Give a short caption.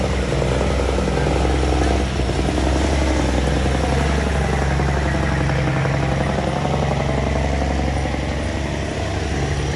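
Street traffic: a steady low engine rumble.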